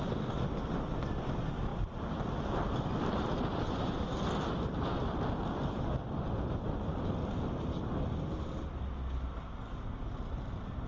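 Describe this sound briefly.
Loud, steady wind noise buffeting the microphone of a camera riding a roller coaster car at speed.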